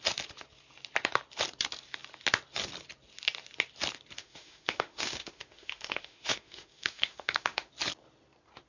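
Hardened plaster clay crackling and crunching as it is squeezed and torn apart by hand inside a lump of soft clay: a rapid, uneven run of crisp crackles that stops near the end.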